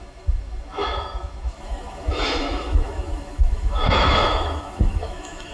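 A woman breathing slowly and audibly, faint, with three long breaths while holding a yoga pose. Under them are a few faint low bumps.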